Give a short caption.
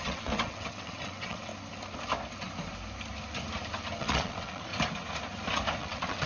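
Heavy diesel construction machinery running under load, with scattered sharp knocks and the clatter of stones being moved and dumped.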